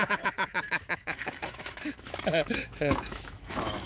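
Metal hand tools (sockets, ratchets and spanners) clinking and rattling against each other as they are handled in a car boot, in a quick run of light clinks over the first second or so, then scattered ones. A man's voice and laughter come in between.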